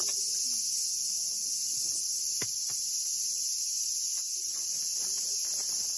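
Continuous high-pitched buzzing chorus of cicadas, steady throughout, with a few faint taps.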